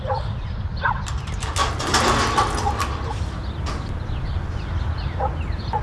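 Ambience with animal calls: scattered short calls and, from about halfway, a run of quick falling whistles, over a low steady rumble.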